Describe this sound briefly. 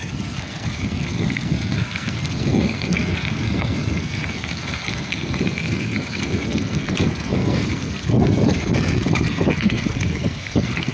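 Bicycles rolling over a loose gravel dirt road: tyres on stones and the bikes rattling.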